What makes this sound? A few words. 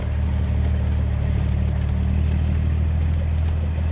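truck engine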